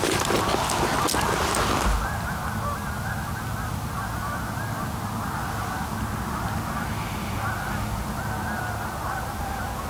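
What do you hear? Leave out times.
A large flock of geese honking in the distance, a steady overlapping chatter of many calls.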